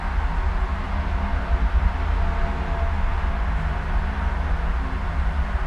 Tempelhofer Park, Berlin, Deutschland - Autobahn in dustbin
Tempelhof former airport area, info point under contruction, near motorway A100, traffic noise heard in a dustbin
(SD702, DPA4060)
Germany, 25 October 2014